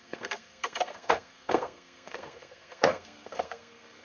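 Footsteps crunching and snapping on dry leaves and twigs on a forest trail: an irregular series of sharp hits, two or three a second.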